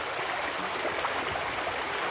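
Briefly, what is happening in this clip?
Shallow trout stream rushing steadily over rocks in a riffle, a constant splashing water noise without let-up.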